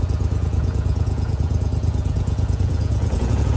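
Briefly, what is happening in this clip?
Go Devil boat's surface-drive mud motor running steadily under way, its engine speed swelling and easing a little.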